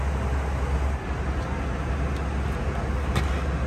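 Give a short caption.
Steady cabin noise of an Airbus A320 in flight: the even rush of airflow and engines, strongest in the low end.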